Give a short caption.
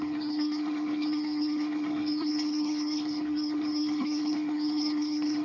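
Baby chicks peeping continuously.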